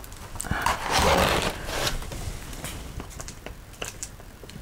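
Knife slitting the packing tape on a cardboard box: a short scratchy rasp about a second in, then faint scrapes and taps against the cardboard.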